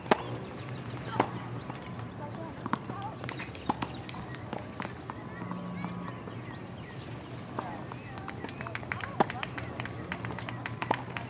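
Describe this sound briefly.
Tennis ball struck by racquets and bouncing on a hard court.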